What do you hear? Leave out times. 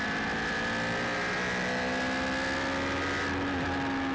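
Suzuki Hayabusa inline-four motorcycle engine in a race car at full throttle on track, its note climbing and falling with each gear change, braking and corner exit, with wind rush over the open car.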